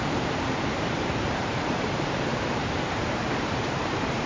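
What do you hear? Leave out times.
Steady rush of water from a forest stream tumbling over rocks and a small waterfall.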